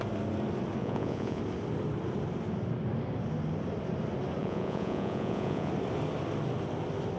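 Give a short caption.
Several bomber-class dirt-track stock cars racing together, their engines running loud and continuous in one blended drone, the pitches wavering up and down as the cars accelerate and lift through the turns.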